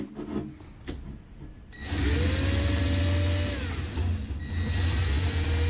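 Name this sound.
cordless drill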